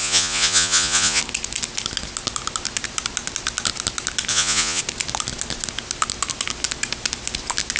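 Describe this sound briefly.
Long acrylic fingernails tapping on front teeth close to a wired earphone microphone.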